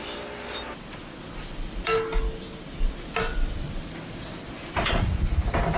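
A few sharp knocks of a plate against a cast-iron skillet as a slab of raw bacon is tipped off it into the pan. One knock early on rings briefly, and a heavier thud comes a little past halfway.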